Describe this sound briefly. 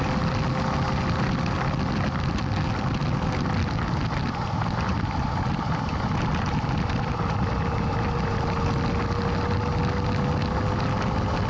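Motorcycle engine running at a steady cruise under heavy wind noise.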